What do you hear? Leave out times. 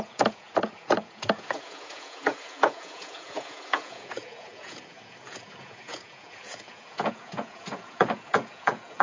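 Rhythmic chopping with a knife on a wooden board.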